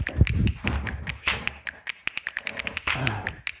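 A quick, irregular run of sharp clicks and taps, several a second, with a few low thumps among them.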